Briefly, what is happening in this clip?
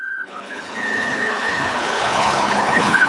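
Road traffic running past.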